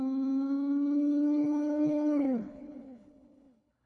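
A woman's voice holding one long, loud note, a hum or wail that creeps slowly up in pitch for about three seconds, then breaks and drops away about two seconds in.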